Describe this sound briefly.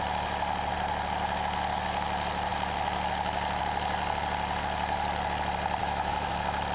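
International Harvester TD-24 crawler dozer's diesel engine running steadily.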